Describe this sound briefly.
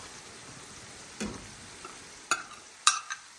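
Raw potato sticks going into a pan of hot oil and sizzling.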